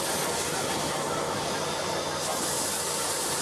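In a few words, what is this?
hiss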